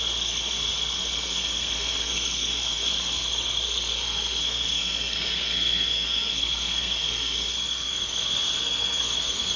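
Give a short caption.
Acetylene brazing torch burning with a steady rushing flame, heating copper refrigerant pipe joints for brazing.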